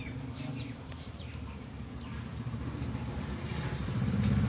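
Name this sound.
vehicle engine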